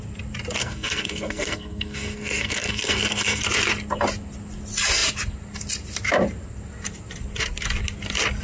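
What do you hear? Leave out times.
Blue painter's tape being pulled off the roll and torn, with brown masking paper crinkling and rustling; scattered sharp snaps and crackles.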